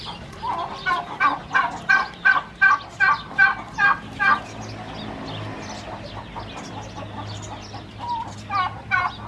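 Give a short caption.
Domestic fowl calling.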